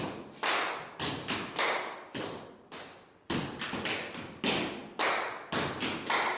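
Body percussion by two people: a rhythmic run of sharp stomps and slaps, about two to four a second, ringing in a bare room, with a short break about two and a half seconds in.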